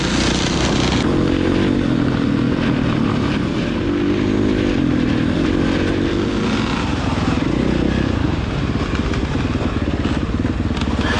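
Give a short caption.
Dirt bike engine being ridden hard, its pitch rising and falling again and again with the throttle and gear changes.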